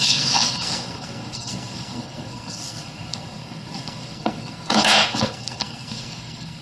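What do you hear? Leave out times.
Cardstock being slid and a plastic scoring tool drawn along the groove of a plastic punchboard.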